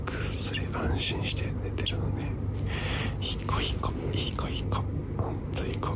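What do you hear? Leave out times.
A person whispering softly, with many short hissy, clicky sounds scattered irregularly over a low steady hum.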